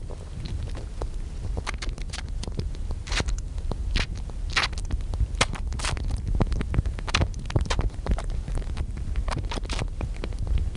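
Grey squirrel eating at close range: faint, irregular crunching clicks of gnawing and chewing, coming thickest in the middle.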